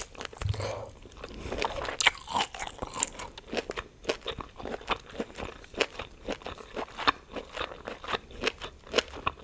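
Crunchy chewing and biting of food: a rapid, irregular run of crisp crunches and mouth sounds.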